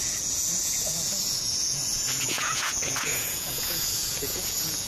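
Footsteps crunching on dry dirt and gravel, a few quick steps a little past halfway, over a steady high hiss.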